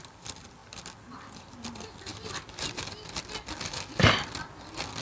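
Cat licking a plastic bag: faint, irregular crinkling and rasping of its tongue on the plastic, with one louder crinkle about three and a half seconds in.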